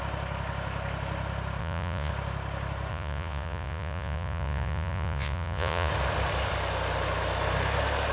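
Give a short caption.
Massey Ferguson 35X tractor's three-cylinder Perkins diesel engine running steadily under load as it pulls a planting implement through the soil.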